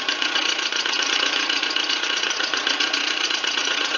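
Milling machine running steadily, its spindle turning an end mill at a round steel workpiece.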